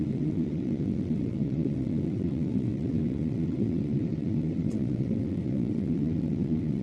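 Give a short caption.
Steady low rumble of a passenger jet's cabin in flight, engine and airflow noise heard from inside the cabin, unchanging throughout.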